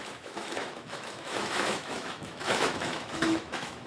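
Clear plastic bag crinkling and rustling as it is handled, in uneven surges.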